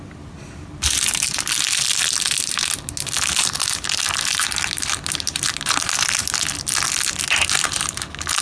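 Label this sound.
plastic wrapper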